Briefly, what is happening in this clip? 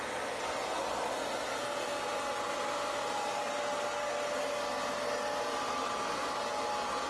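Hand-held hair dryer running steadily, blowing air across wet acrylic pour paint on a canvas.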